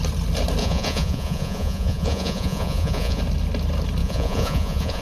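Off-road 4x4 engine running steadily at low revs while crawling over a log obstacle, with scattered light clicks.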